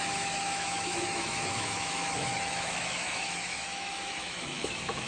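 Automatic edge banding machine running with its dust extraction drawing through the hoses: a steady rushing noise over a constant motor hum. Two sharp clicks near the end.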